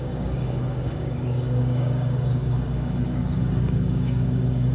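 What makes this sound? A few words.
vehicle engine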